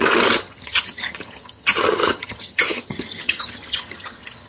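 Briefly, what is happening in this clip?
A person eating Jin ramen noodles close to the microphone, slurping them off chopsticks and chewing in short separate bursts.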